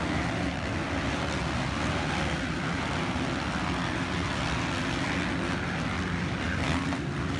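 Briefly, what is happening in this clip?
Motocross bikes racing as a pack, several engines running hard and revving together into one steady, loud mass of engine noise.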